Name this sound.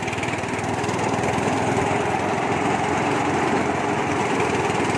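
engine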